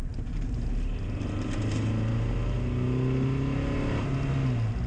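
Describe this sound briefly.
Car engine and tyre noise heard from inside the cabin while driving.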